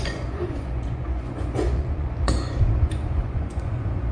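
A metal spoon clinks and scrapes against a ceramic bowl a few times during a meal, with short light clicks spaced a second or more apart, over a low steady hum.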